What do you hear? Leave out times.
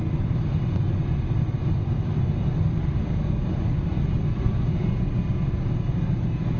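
Laundry-room washers and dryers running.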